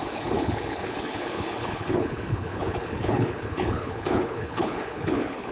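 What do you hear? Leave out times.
Steam hissing steadily from WMSR 1309, a 2-6-6-2 Mallet steam locomotive, standing at the station.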